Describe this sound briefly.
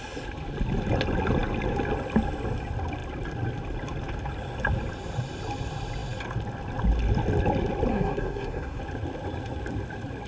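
Scuba diver's regulator breathing heard underwater.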